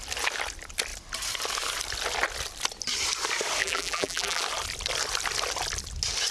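A hand squishing and kneading raw chicken pieces in a thick yogurt, lemon-juice and chili-powder marinade in a metal pot: continuous wet squelching and sloshing, full of small slaps and squishes.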